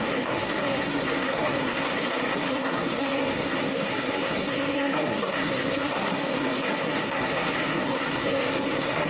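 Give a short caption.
SEM Model 2-SSD solid-state drive disintegrator running in its timed shutdown, the cutter spinning on with no new material fed in to finish off residual thumb-drive pieces in the cutting chamber. A steady machine hum with a fine, continuous crackle of small ticks.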